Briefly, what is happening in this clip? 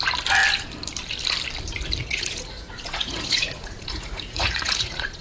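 Hands swishing and splashing in a stainless steel basin of water, rinsing off soap lather: irregular small splashes and drips.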